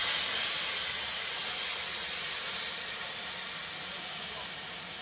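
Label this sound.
steam locomotive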